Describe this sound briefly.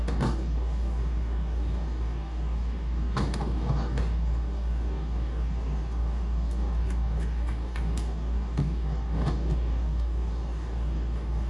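Scissors cutting through fabric, with a few sharp snips of the closing blades, over a steady low hum.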